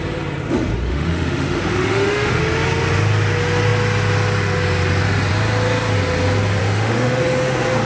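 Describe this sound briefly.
Space 2000 hovercraft's engine and ducted propeller fan running.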